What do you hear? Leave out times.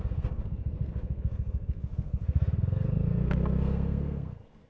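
Honda Giorno 160 scooter's single-cylinder engine running at low speed.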